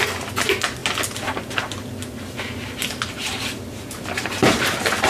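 A plastic treat pouch crinkling and rustling in the hands as a jerky stick is pulled out, with scattered small crackles and two louder crinkles near the end.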